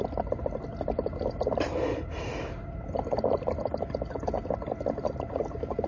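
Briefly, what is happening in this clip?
Breath blown through a straw into a flask of indicator solution, bubbling in a rapid, continuous burble.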